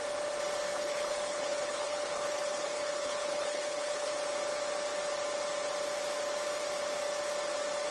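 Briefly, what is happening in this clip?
Hair dryer running steadily: an even rush of air with a steady whine under it.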